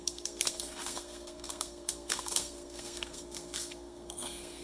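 Foil trading-card pack wrapper crinkling and crackling as it is peeled open by hand, then the cards being slid out of it, in many small irregular clicks. A steady faint hum runs underneath.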